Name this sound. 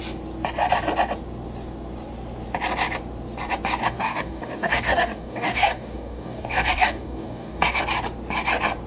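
knife cutting dough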